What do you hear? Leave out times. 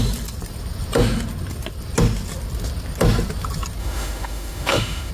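Wood being chopped with a blade.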